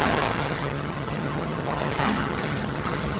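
Pool water splashing and sloshing as pit bulls paddle, with a burst of splashing at the start.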